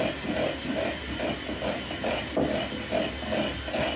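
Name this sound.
hand mixer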